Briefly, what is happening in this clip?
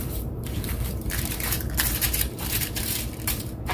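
Hands kneading raw ground beef mixed with chopped onion, bell pepper and crumbled wheat crackers: an uneven, continuous mushing with no clear rhythm.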